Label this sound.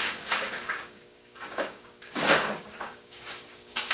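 breathing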